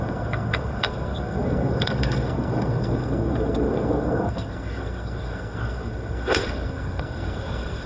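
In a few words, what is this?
golf club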